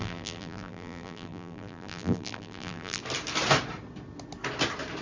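Scattered light clicks and knocks, a few louder ones in the middle: a computer mouse being clicked and moved on a marble tabletop.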